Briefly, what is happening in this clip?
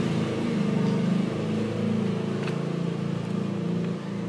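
A steady low engine drone, easing slightly in level, with a couple of faint ticks.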